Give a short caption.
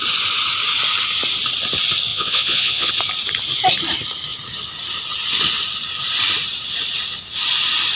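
Dry harvested crop stalks rustling and crunching as they are trodden on, gathered and lifted into bundles, in many short crackles over a steady high hiss.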